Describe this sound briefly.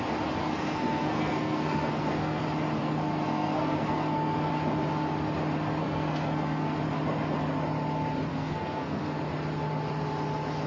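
Tobu 10030 series electric commuter train heard from inside the passenger car while running: the traction motors make a steady hum of several held tones over the rumble of wheels and track.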